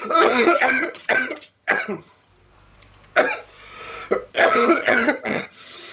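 A man coughing hard in several separate fits, his mouth burning from a ghost chili (Bhut Jolokia) pepper. A long breathy hiss follows near the end.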